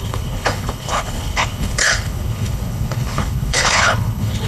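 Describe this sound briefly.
Spatula scraping and knocking against a non-stick frying pan as semolina soaked in milk is stirred and roasted in ghee.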